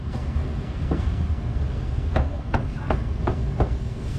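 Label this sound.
cleaver chopping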